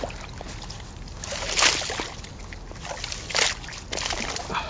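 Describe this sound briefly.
Shallow water sloshing and splashing irregularly, with a handful of louder splashes spread through.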